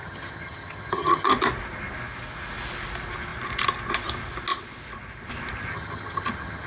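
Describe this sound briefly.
Small metal clinks and clatters of washers, nuts and a wrench being handled on steel all-thread rods.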